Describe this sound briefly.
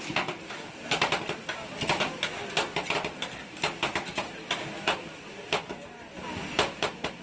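Two metal spatulas chopping and scraping on the steel freezing plate of a rolled-ice-cream machine, working Oreo biscuits and banana into the freezing cream: an irregular, rapid clatter of sharp taps and clicks.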